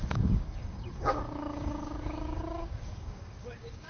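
A person's voice holding one long, steady note for about a second and a half, after some low bumps and clicks at the start.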